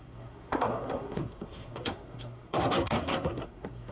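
Sheet-metal side panel of a PC tower case being fitted and slid shut: two bouts of metal scraping with sharp clicks, about a second in and again near three seconds in.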